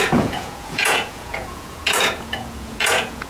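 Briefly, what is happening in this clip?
Church turret clock movement ticking.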